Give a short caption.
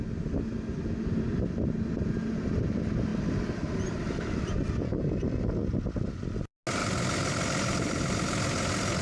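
A wheel loader's diesel engine, first heard outdoors with gusty wind on the microphone while the loader works.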